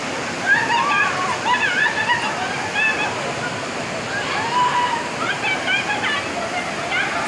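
Muddy floodwater rushing down a street in a steady, heavy torrent, with people's voices talking and exclaiming over it.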